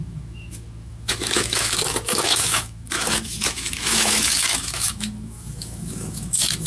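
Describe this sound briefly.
Paper being handled: intermittent rustling and tearing in short bursts, with quiet gaps between.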